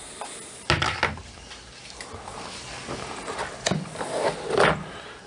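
Clear plastic storage tubs being handled and moved about on a counter: a few separate knocks and clunks with rustling between them.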